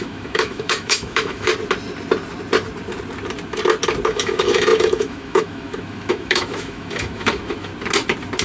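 Screws being undone from the plastic back casing of a Daewoo SDA1247 with a screwdriver. Sharp, uneven clicks come one to two a second, with a short scraping rub about four seconds in.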